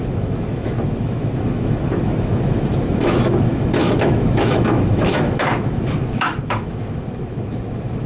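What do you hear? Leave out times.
Ratchet wrench on a long extension bar clicking in runs of short strokes, tightening the fuel tank strap nuts.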